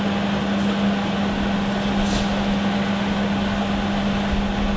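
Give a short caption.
A steady machine drone with a constant low hum, and a couple of faint clicks over it.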